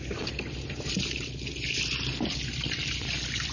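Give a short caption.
Muddy pond water trickling and dripping, with scattered small splashes and clicks.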